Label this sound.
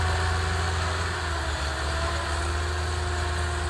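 tractor engine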